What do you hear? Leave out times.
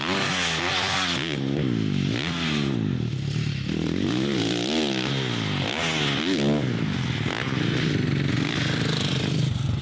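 Husqvarna FC450 single-cylinder four-stroke motocross bike ridden hard.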